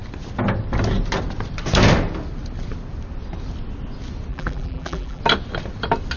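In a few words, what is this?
door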